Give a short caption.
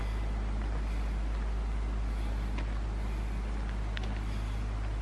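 An engine running steadily with a constant low hum, unchanging throughout.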